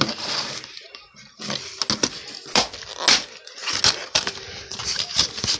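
Hands handling a plastic DVD case and its paper booklet: irregular sharp clicks and knocks, with paper rustling between them.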